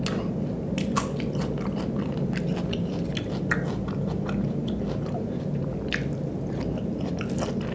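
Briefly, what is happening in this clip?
Close-miked mouth sounds of a man eating rice and dal by hand: chewing and wet lip smacks, with frequent short sharp clicks. A steady low hum runs underneath.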